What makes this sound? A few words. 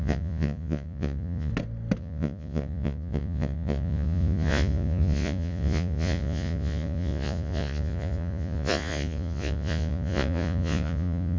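snow brush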